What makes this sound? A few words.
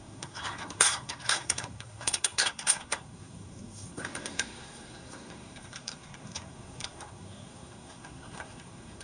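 exhaust clamp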